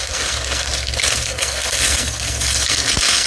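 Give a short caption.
Dry twigs and dead leaves crackling and snapping as Patterdale terrier puppies push and scramble through a brush pile.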